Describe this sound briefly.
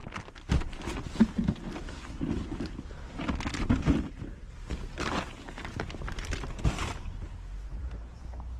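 Hatchback boot of a Volkswagen Golf being opened and items shuffled and rustled about inside among plastic bags and a tarp, a string of irregular knocks and rustles.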